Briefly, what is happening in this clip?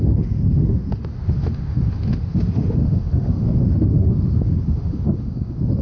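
Wind buffeting the microphone outdoors: a low, gusting rumble that swells and dips.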